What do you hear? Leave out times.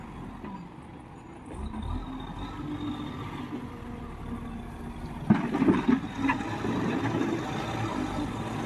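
Tata Hitachi Shinrai backhoe loader's diesel engine running under load, its pitch rising and falling as the front bucket pushes and lifts wet mud. Sharp metallic clanks from the bucket and loader arms come a few times.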